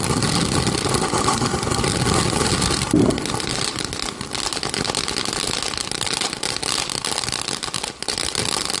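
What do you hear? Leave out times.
Phantom Fireworks Pixie Dust fountain burning with a steady hiss of spraying sparks.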